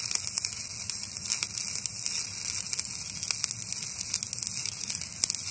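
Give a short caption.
Stick (arc) welding on mild-steel checker plate, the electrode running a bead across a 6 mm gap: a steady crackling hiss with scattered sharp pops.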